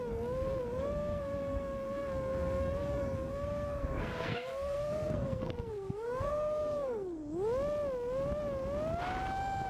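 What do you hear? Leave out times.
FPV racing quadcopter's motors and propellers whining, the pitch rising and falling continuously as the throttle is worked, with a few quick drops where the throttle is cut.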